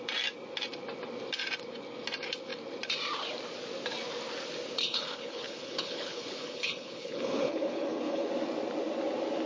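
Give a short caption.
Metal spatula clacking and scraping against a steel wok.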